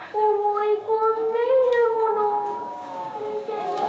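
A child kabuki actor's high voice declaiming in long, drawn-out, half-sung vowels. It starts about a third of a second in, with a brief break near one second.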